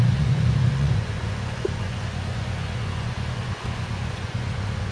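Wind buffeting the microphone outdoors, a low gusty rumble that eases about a second in and continues more softly.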